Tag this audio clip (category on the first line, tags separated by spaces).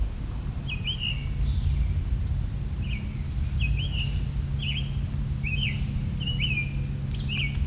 Soundscapes > Nature
Birds Environment Forest Nature Peaceful Soundscape